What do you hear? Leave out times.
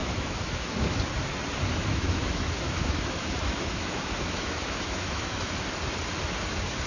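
Steady hiss of heavy rain falling on wet pavement.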